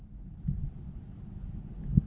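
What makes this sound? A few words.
microphone noise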